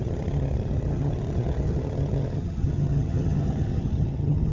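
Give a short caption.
Motorcycle ride in traffic.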